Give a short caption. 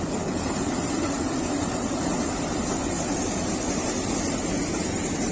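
Kartar 4000 combine harvester running and cutting ripe paddy.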